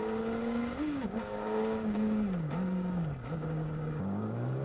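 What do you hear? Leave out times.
Yamaha YZF-R6 (RJ11) inline-four engine with an SC-Project exhaust, heard from the rider's seat.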